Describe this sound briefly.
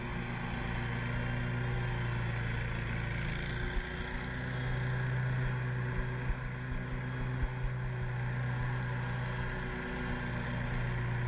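Stand-on zero-turn mower's engine running steadily under load while mowing semi-wet grass.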